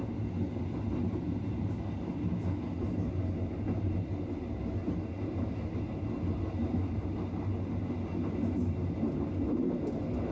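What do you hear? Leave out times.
Passenger train running along the line: a steady low rumble of wheels on the rails, with scattered irregular clicks as the wheels pass over rail joints.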